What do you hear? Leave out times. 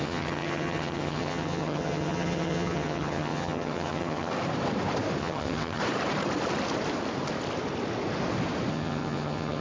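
Sea waves breaking and washing over shoreline rocks, with wind buffeting the microphone.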